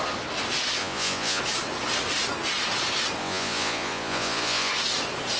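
Tissue rubbed back and forth over a foam model-aircraft wing in irregular wiping strokes, about two a second, wiping leftover CA glue accelerator (kicker) off the surface.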